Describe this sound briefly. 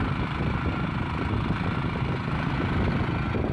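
Small single-cylinder engine of a walk-behind mini power tiller running while its tines churn soil.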